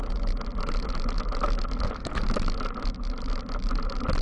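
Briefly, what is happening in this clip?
Mountain bike riding on a dirt trail, heard through an action camera's microphone: a steady rush of wind and rolling rumble and rattle, with a few sharp knocks from bumps.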